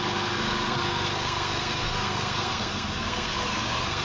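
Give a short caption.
Fiat 126p BIS's water-cooled two-cylinder engine running steadily, firing on both cylinders after a valve-clearance adjustment.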